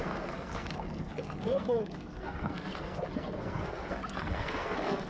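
Pond water sloshing and splashing around a retriever as it swims and wades, heard from a camera strapped to the dog's back, with dry cattail stalks brushing and snapping against it. A short cry that rises and falls cuts in about one and a half seconds in.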